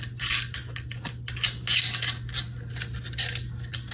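Metal and plastic parts of a gimbal's phone holder and mounting plate clicking and scraping as they are handled and fitted together, in a few short clusters of clicks. A steady low hum runs underneath.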